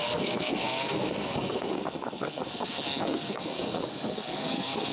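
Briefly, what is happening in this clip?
Komatsu hydraulic excavator's diesel engine and hydraulics working under load against a tree.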